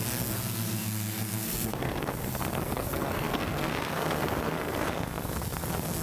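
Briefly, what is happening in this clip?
Multirotor drone propellers humming steadily, with wind noise on the microphone.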